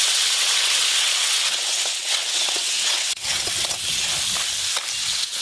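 Crab pieces sizzling steadily in hot mustard oil in an aluminium wok, with the spatula scraping and knocking the pan now and then. The sizzle breaks off for an instant about halfway and then goes on.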